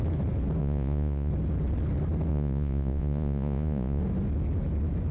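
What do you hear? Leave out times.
Cabin noise of a Boeing 777-300ER on its landing roll, with its GE90 engines: a loud, steady low roar and rumble from the engines and wheels on the runway.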